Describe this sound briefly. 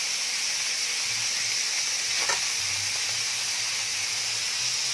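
Minced pork sizzling in a metal wok with a steady hiss while a metal spatula stirs it.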